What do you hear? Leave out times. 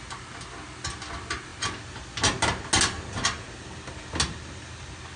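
Sharp metal clicks and knocks of screws and a screwdriver against a clothes dryer's sheet-metal bracket as a part is fitted.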